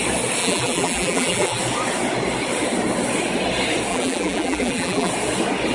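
Dash 8 Q400 turboprop airliner taxiing, its engines and propellers making a loud, steady rushing drone.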